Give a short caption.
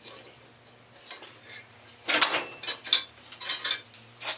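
Heavy steel bar stock clanking and clinking against the anvil and a bending jig as it is handled and bent.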